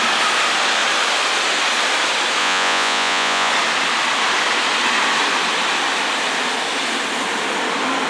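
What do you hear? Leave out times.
Electric-hauled intermodal freight train passing close by.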